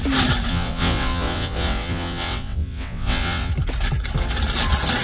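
Thin plastic carry-out bag rustling and crinkling as it is handled, a dense run of small crackles.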